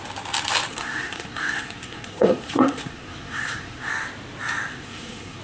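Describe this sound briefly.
Wet, coarse crystals crunching and squishing as a hand squeezes and kneads them in a plastic tub, in soft repeated crunches.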